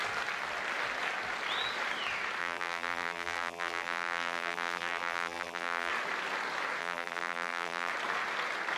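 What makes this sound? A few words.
audience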